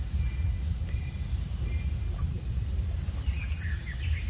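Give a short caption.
Steady outdoor insect chorus, held on two high tones throughout, over a constant low rumble.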